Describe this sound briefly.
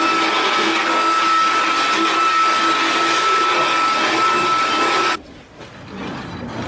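Motorised equine dental float running steadily with a constant whine as it grinds down a horse's teeth.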